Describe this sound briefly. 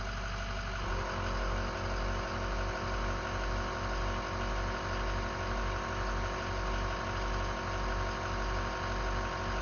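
Smittybilt 2781 12-volt single-piston air compressor running as it inflates a Ford F-350's dually tire to about 80 psi, over the truck's engine idling.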